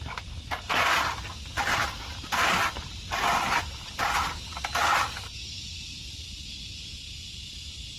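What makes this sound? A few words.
garden tool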